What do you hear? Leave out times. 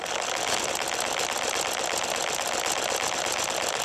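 Hand-cranked Lego Technic model of an inline two-cylinder diesel engine being run.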